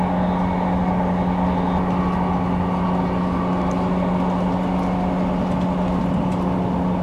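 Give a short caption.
Diesel train heard from inside a carriage on the move: a steady, loud engine drone with rail running noise.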